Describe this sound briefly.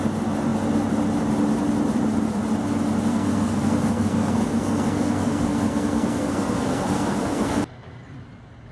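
Combine harvester machinery running steadily at close range, a loud drone with a steady hum.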